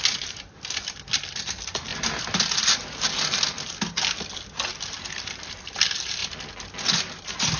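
Aluminium foil lining a baking pan crinkling and rustling in irregular bursts as hands press and pat raw meatloaf mixture into shape, with the soft squish of the wet ground meat.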